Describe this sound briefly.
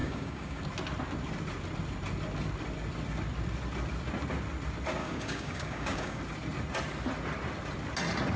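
Steady hum of fans and fruit-sorting machinery, broken by irregular knocks and clatters from mangosteens being handled at a sorting table.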